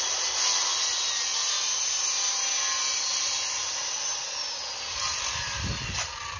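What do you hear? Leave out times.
Electric power saw cutting wood.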